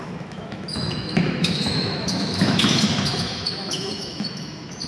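Youth basketball game in a sports hall: the ball bouncing and sneakers squeaking on the court floor, with voices in the background. It gets louder about a second in, as play moves up the court.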